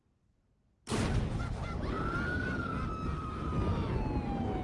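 About a second in, heavy rain cuts in suddenly and loudly, with police sirens wailing over it, one siren's pitch sliding slowly downward.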